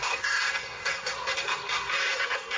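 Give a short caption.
Many vehicle horns from a blockade of tractors and trucks honking in protest, in short overlapping toots at several different pitches that keep up without a break.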